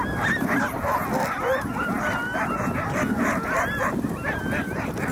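Many sled dogs barking and yipping at once: a dense, overlapping chorus of short, high calls that keeps up without a break.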